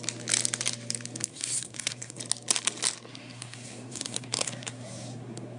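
A Trilogy hockey card pack's wrapper being torn open and crinkled: quick crackles and tearing, densest over the first three seconds, then quieter handling.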